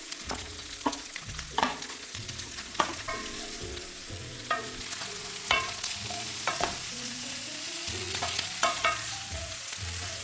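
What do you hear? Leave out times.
Tofu, carrot, bell pepper and zucchini stir-frying in oil in an enamelled pan: a steady sizzle, with a wooden spatula knocking and scraping against the pan many times as the pieces are turned.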